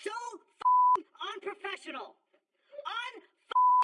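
Speech broken by two censor bleeps, flat steady beeps that cut in and out abruptly: one about a second in lasting about a third of a second, and a shorter one near the end, both louder than the voice.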